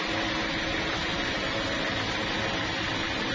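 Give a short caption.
Sawmill machinery running steadily while sawing teak: an even mechanical drone with a steady high whine.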